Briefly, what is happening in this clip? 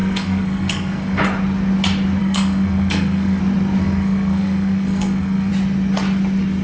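Scattered light clicks and ticks of eating at a table.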